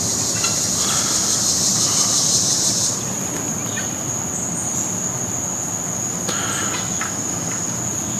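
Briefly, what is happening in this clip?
Insects trilling steadily at a high pitch.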